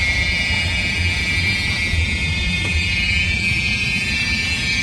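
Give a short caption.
Key-in-ignition warning buzzer of a 1978 Chevrolet Nova buzzing steadily with the keys in the ignition and the driver's door open.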